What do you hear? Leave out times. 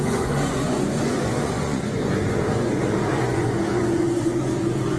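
Several dirt-track stock car engines running together as the field laps the oval, their overlapping engine notes rising and falling.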